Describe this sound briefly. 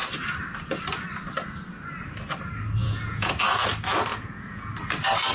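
Light metallic clinks and taps of hand tools working on a motorcycle's brake lever and footpeg mounting.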